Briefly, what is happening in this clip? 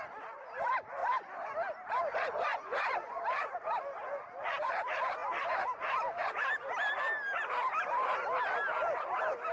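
A pack of sled dogs barking and calling over one another in a loud, unbroken chorus of many voices.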